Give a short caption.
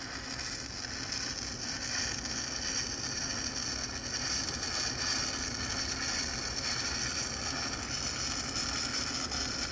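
Steady, loud machinery noise from refinery furnace equipment: a high continuous whistle over a low hum, with no breaks.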